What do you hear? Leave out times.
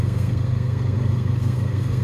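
1984 Nissan 720 pickup's engine idling steadily while warming up after a cold start, heard from inside the cab.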